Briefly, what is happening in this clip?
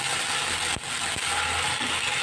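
Onions and ginger-garlic paste sizzling in hot oil in a kadai while a wooden spatula scrapes and stirs them, knocking against the pan a few times.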